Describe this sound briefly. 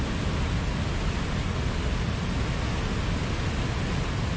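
Mountain waterfall: a steady, unbroken rush of falling water with a deep low rumble underneath.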